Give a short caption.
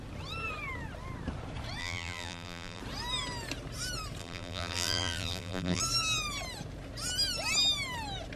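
Newborn British shorthair kittens mewing over and over, high thin cries that rise and fall in pitch.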